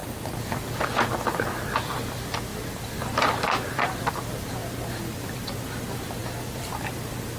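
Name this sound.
baby toy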